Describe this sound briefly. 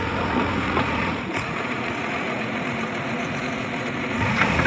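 JCB backhoe loader's diesel engine running under load as its front bucket pushes against a broken-down truck.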